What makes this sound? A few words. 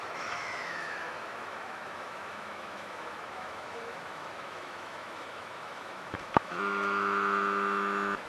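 traffic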